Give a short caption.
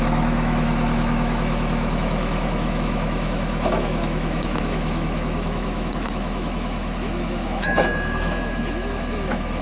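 JCB 3DX backhoe loader's diesel engine running steadily as the backhoe arm digs soil.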